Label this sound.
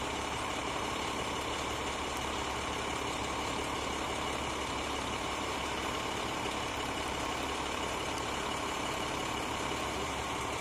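engine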